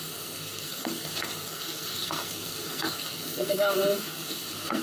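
Wooden spatula stirring and scraping beef frying in oil in a non-stick pan, over a steady sizzle, with about five sharp knocks of the spatula against the pan.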